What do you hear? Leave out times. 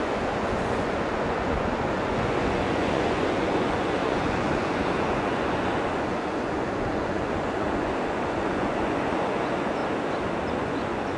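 Steady rush of wind and breaking sea surf, with no distinct events.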